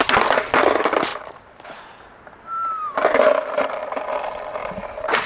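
Skateboard clattering and rolling on asphalt in a bail: a quick run of hard wooden knocks from the board slapping down, then further sharp board impacts near the end.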